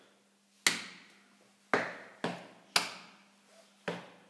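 Hand-and-shoe body percussion: six sharp knocks in a loose beat, about one a second with a quicker pair in the middle, each trailing off in a short ring, over a faint steady hum.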